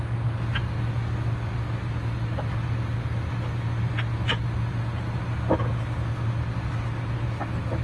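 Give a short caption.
Wooden rolling pin rolling out dough on a wooden pastry board.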